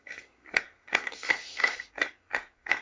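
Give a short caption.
Hand-held herb grinder twisted back and forth.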